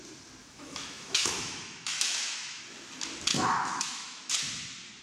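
Bamboo shinai clashing and striking, about half a dozen sharp cracks mixed with stamping feet on a wooden floor, with a short kiai shout about three and a half seconds in. Each crack echoes in a large gymnasium.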